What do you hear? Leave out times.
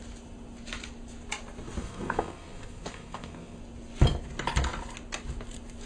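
Scattered light clicks and taps.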